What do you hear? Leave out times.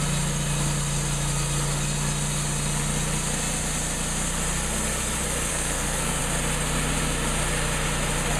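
Engine of an EZ Boardwalk portable band sawmill running steadily under load while its band blade cuts along a log, a constant low hum.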